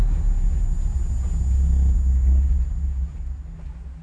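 A deep bass rumble from a promo video's soundtrack, the kind of cinematic swell that closes an advert. It builds to a peak about two and a half seconds in and then fades away, with a faint steady high whine above it.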